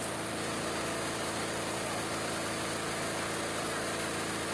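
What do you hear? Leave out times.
Esteban 9-in-1 multi-purpose chopper/shredder running steadily while dry fibrous material is fed through it for shredding: an even mechanical hum with a steady rush of noise that doesn't let up.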